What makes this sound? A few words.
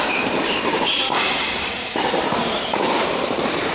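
tennis racket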